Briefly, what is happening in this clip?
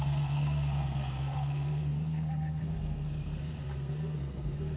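Car engine running at idle with brief revs.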